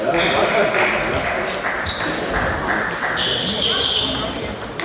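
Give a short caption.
Table tennis balls clicking off bats and tables during rallies at several tables, echoing in a large hall, over a murmur of voices.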